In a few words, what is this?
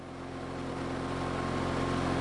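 machine gun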